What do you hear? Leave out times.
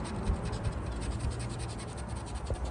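Rapid, continuous scratching at the latex coating of a lottery scratch-off ticket as the caller cards are rubbed off.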